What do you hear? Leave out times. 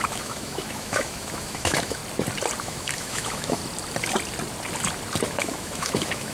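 Small waves lapping at the lake's edge: irregular soft splashes and slaps of water over a steady hiss.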